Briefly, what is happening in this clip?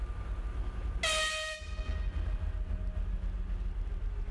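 TEP70 passenger diesel locomotive approaching, its V16 diesel engine giving a loud, steady low rumble.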